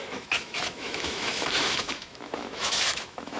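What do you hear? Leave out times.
Cardboard rubbing and scraping as a brown inner cardboard box is slid out of a printed cardboard outer box, with flaps handled and knocked.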